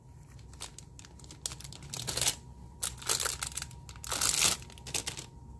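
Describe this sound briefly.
Clear plastic bags around Pop It fidget toys crinkling in irregular bursts as the bagged toys are picked up, moved and laid out.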